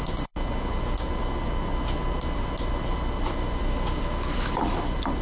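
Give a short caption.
Computer keyboard typing.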